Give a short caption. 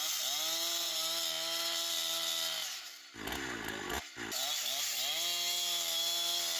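Husqvarna two-stroke chainsaw at high throttle, ripping lengthwise through a large log.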